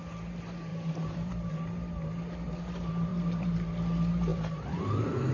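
Jet ski engine running at a steady speed over wind and water noise; about four and a half seconds in, its note drops lower and swoops as the throttle changes.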